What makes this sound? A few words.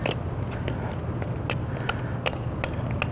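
axe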